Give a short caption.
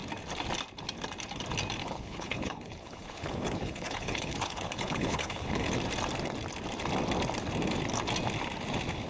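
Mountain bike riding downhill over a loose, rocky gravel trail: tyres crunching on stones and the bike rattling with many short, sharp knocks, over a steady low rush.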